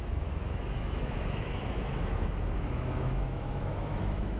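Road traffic passing on a busy street, a steady low rumble of cars and motorbikes.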